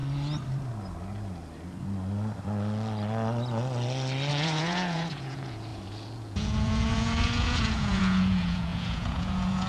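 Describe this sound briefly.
Rally car engines revving hard as the cars slide past on a gravel stage, one car after another. The engine pitch climbs and drops repeatedly with gear changes and throttle lifts, over a hiss of gravel thrown up by the tyres.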